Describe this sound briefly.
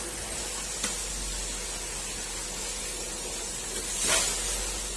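Flour-coated crab pieces deep-frying in a wok of hot oil.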